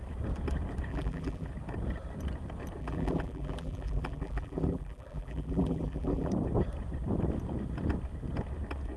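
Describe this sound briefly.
Wind buffeting the microphone in gusts over the steady rumble of a bicycle rolling along a bumpy grass track, with small clicks and rattles from the bike.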